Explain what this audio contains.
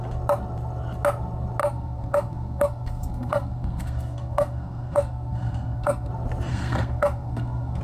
Sound effects > Objects / House appliances
Many ping pong serves.